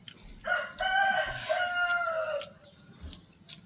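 A rooster crowing once: a single call of about two seconds that drops in pitch as it ends.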